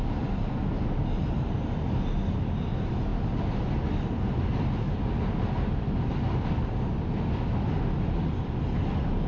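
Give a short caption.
New York City subway train running at speed through a tunnel, heard from on board: a steady rumble of wheels on rail with faint irregular clicks.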